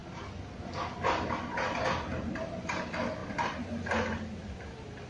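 Footsteps on paving: about six soft scuffing steps, roughly half a second apart, in the first two-thirds, over a low steady background hum.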